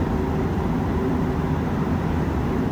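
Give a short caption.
Montreal Metro rubber-tyred train running through the tunnel, heard from inside the car: a steady, loud running noise of the tyres and motors.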